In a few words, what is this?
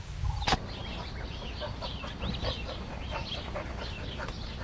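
duckling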